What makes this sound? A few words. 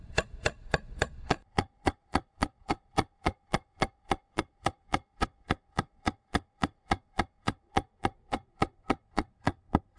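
hammer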